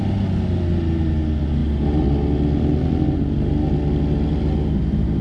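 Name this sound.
motorcycle engine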